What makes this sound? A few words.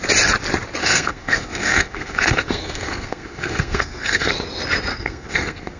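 footsteps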